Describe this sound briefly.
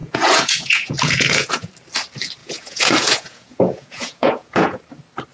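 Plastic wrapping being torn and crinkled off a sealed trading card box, in a run of short, irregular crackling rustles, with the cardboard box handled as it is opened.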